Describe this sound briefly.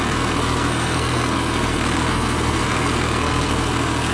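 Cummins 5.9 24-valve inline-six turbodiesel idling steadily on a cold start at 13°F, heard at the exhaust tip. This is where the engine's 3-cylinder cold high idle is expected to kick in.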